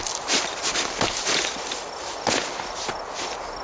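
Boot footsteps and scuffs on rock and loose stone as someone scrambles up a rocky slope. There are three sharper steps and a few fainter crunches between them.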